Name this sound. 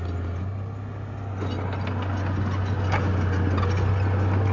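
diesel engine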